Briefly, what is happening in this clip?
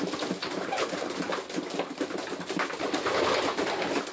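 A group of pigeons cooing continuously in a small loft, with many short clicks and taps as the birds move and peck on the floor.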